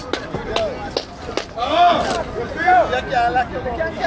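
Four sharp clicks a little under half a second apart, then a man's voice calling out.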